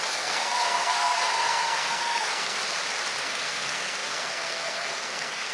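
Audience applauding, swelling in the first second and then slowly easing off.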